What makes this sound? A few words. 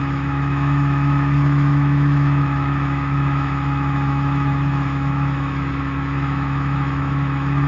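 jet ski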